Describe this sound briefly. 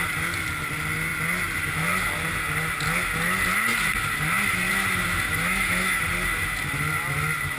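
Polaris snowmobile engine running on the trail, its pitch rising and falling again and again as the throttle is worked, with a steady hiss from the track. A few sharp knocks break in now and then.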